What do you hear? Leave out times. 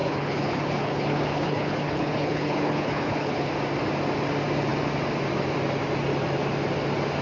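A grain thresher driven by a New Holland 640 tractor, running steadily at work: a loud, even machine noise with no break.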